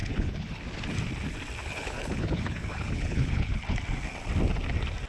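Mountain bike riding down a rough dirt singletrack: wind buffeting the handlebar-mounted camera's microphone over the tyres rumbling and the bike rattling. Near the end it cuts suddenly to a much quieter sound.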